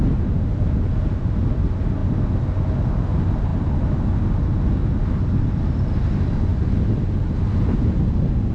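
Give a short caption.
Honda CBR650F's inline-four engine running steadily while riding, with heavy wind buffeting on the microphone.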